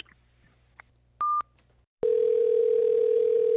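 Telephone line after a call is hung up: two faint clicks, a short high beep about one and a half seconds in, then a steady dial tone from about two seconds in.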